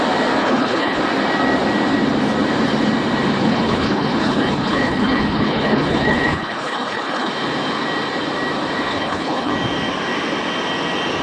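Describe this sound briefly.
Boeing 777's jet engines running at taxi power: a steady rumble with a thin high whine.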